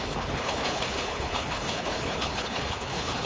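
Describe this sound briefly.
Empty open freight wagons rolling past, their wheels clattering steadily over the rails in a loud, continuous run of noise.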